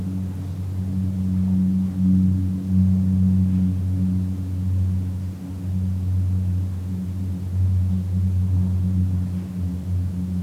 wülfrath, hammerstein, im zeittunnel
frühjahr 07 morgens - windresonanzen und schritte im "zeittunel" - hier ohne exponate
Spring 2007 in the early morning. Resonances affected by the wind and silent steps in the empty "zeittunnel" exhibition tunnel.
project: :resonanzen - neandereland soundmap nrw - sound in public spaces - in & outdoor nearfield recordings
24 June 2008, 22:49